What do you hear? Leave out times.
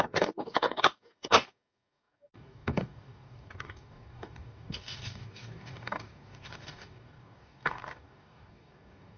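Toy clay and plastic food pieces clicking and tapping against a plastic lunch box as a gloved hand handles them.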